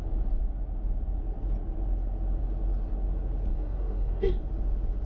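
Car engine and road noise heard from inside the cabin while driving slowly, a steady low rumble. A brief short sound cuts in near the end.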